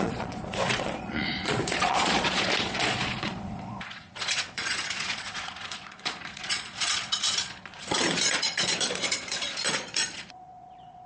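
Metal tools and parts clinking and clattering in short bursts during work on the car, stopping about ten and a half seconds in.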